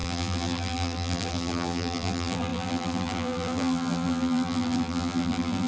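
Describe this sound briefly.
Electric motors of a remote-control toy excavator whirring steadily as its arm lifts the bucket and tips out dirt.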